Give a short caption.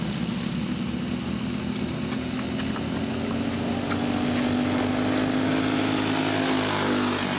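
Racing kart engines running hard as karts approach and pass close by.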